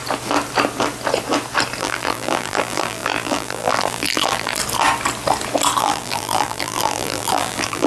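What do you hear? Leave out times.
Close-miked chewing of cucumber gimbap: crisp, crunchy bites of fresh cucumber and rice.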